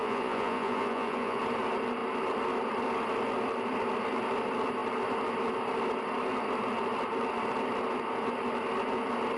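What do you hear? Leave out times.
Bathroom exhaust fan running steadily: an even rush of moving air with a constant mid-pitched hum.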